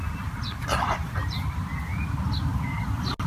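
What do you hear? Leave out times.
Short high bird chirps now and then over a low rumble of wind or handling on the microphone.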